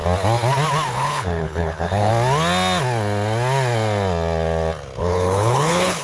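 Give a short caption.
Gas chainsaw cutting into a live oak trunk.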